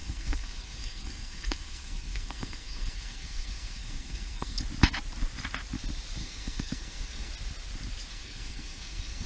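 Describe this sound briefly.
Footsteps on rock: a run of irregular knocks and scuffs as someone walks over a rocky shore, with a steady low rumble underneath and a few short, louder rushes.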